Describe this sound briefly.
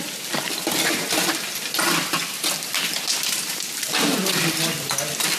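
Ice axe picks and crampon points striking waterfall ice as a climber leads a steep ice pillar.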